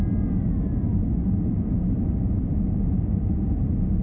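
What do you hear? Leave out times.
Cabin noise of an Airbus A320 rolling along the runway just after landing: a loud, steady low rumble from the engines and wheels.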